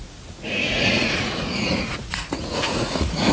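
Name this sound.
breathing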